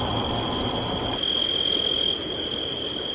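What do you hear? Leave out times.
Steady, quiet high chirring of an insect chorus.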